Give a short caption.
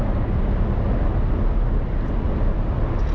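Wind buffeting the microphone while riding a bicycle, a steady low rumble.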